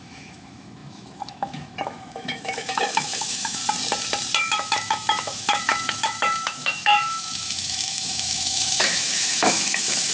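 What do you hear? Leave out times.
Food frying in a hot pan.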